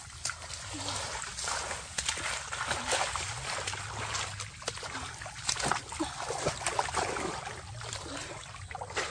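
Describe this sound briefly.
Muddy water splashing and sloshing as a person wades and churns through a shallow pool with hands and legs.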